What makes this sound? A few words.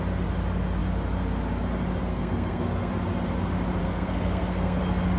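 diesel locomotive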